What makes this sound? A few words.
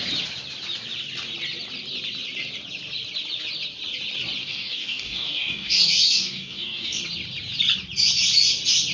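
chicks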